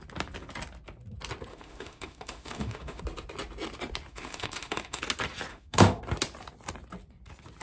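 Scissors cutting a sheet of clear transfer tape, a run of quick snips with the plastic sheet crinkling as it is handled, and one louder sharp knock about five and a half seconds in.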